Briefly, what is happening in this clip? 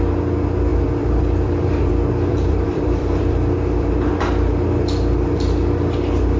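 A spoon and fork scraping and clinking on a plate during a meal: scattered short clinks. Under them runs a steady low mechanical hum.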